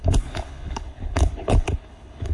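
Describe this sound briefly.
Handling noise.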